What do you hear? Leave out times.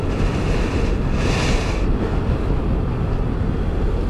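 Wind rushing over the microphone with a Yamaha Aerox scooter's engine running underneath, riding steadily at road speed.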